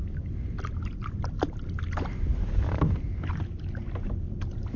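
Small knocks and clicks of gear being handled in a plastic fishing kayak over a steady low rumble, with a sharper knock about three seconds in.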